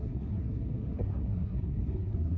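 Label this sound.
airliner cabin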